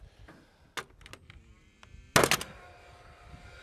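Paslode XP cordless combustion framing nailer firing once, with a sharp crack about two and a half seconds in, followed by the steady whir of its fan. There is a light click about a second in.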